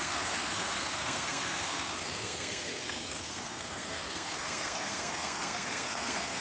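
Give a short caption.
Small stream cascading over rocks, a steady loud rush of water.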